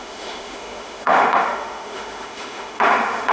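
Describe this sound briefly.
Chalk tapping and striking a chalkboard as characters are written.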